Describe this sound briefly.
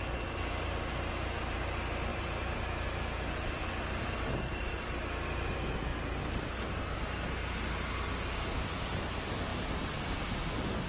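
Ride-on concrete power trowel's engine running steadily, a constant low hum with no change in speed.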